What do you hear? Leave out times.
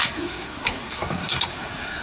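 Pressure cooker venting steam.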